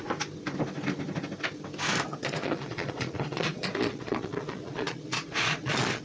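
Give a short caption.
Irregular small clicks, taps and scrapes of a screwdriver working the screws of a microwave oven's sheet-metal outer cover, with the case being handled and shifted on the counter.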